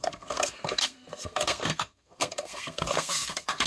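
Nested hollow plastic LEGO BYGGLEK storage boxes clattering and knocking against each other as they are shaken and slid out of their cardboard box, with the cardboard scraping.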